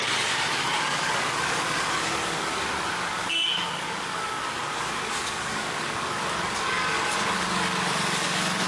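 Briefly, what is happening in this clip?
Street traffic: vehicles go by in slow swells of road noise, three in turn, with a few short horn toots.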